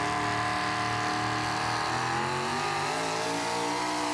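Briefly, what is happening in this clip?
A 4wd pickup pulling truck's engine running at high revs as it pulls a weight sled.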